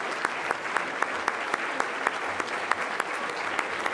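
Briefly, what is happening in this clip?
Audience applauding steadily.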